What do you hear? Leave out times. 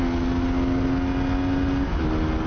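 KTM Duke 200's single-cylinder engine, remapped with a Powertronic ECU, accelerating at full throttle through the gears.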